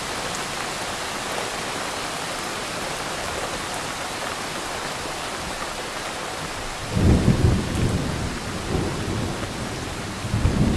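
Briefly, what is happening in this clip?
A steady hiss with two low rumbles.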